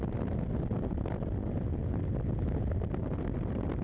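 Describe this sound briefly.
Wind rushing over a camera microphone in skydiving freefall.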